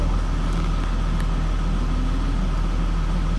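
Steady low mechanical hum, like an idling engine or running machinery, with a few faint clicks.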